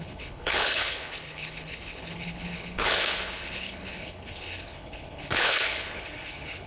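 Three single shots from a 10/22-based semi-automatic .22 LR rifle, evenly spaced about two and a half seconds apart, each a sharp crack with a short fading tail. The first shot is followed a moment later by a fainter tick.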